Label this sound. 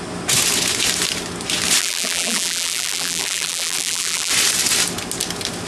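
plastic bag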